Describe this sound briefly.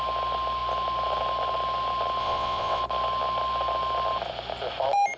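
NOAA Weather Radio warning alarm tone, a single steady 1050 Hz tone, sounding from a Midland weather radio's speaker over a hiss of radio static.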